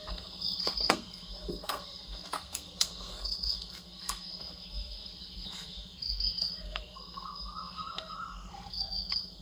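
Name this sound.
cricket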